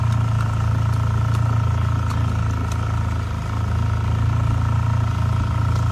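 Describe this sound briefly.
Vehicle engine running steadily while moving along.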